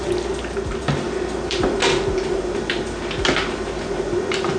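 Buttermilk poured over raw chicken drumsticks in a plastic tub, then the drumsticks turned in it with tongs: wet sloshing and dripping with a scatter of sharp clicks and taps from the tongs and chicken against the plastic. A steady faint hum runs underneath.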